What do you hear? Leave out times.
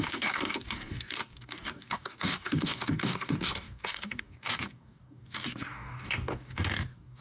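Hand socket ratchet clicking in runs as it turns a spark plug deep in the plug well of a Ford 5.4L Triton V8, with metallic clinks and scrapes of the socket and extension.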